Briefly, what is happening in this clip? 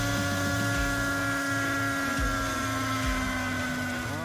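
Scale RC CH-47 Chinook model helicopter's engine and tandem rotors running with a steady whine.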